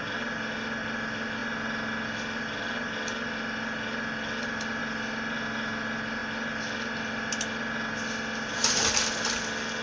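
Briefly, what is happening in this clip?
Ig-Max 1607 500W PC power supply running.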